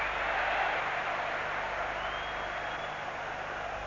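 Football stadium crowd noise, a steady wash of many fans' voices that slowly fades after a near miss on goal.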